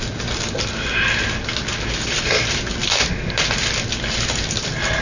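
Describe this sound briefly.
Clear plastic bag crinkling as it is handled and worked open by hand, with a couple of sharper crackles.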